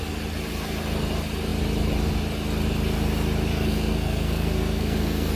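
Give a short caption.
Small engine on a pressure-washing rig running steadily at a constant speed, with the hiss of water spraying from a hose.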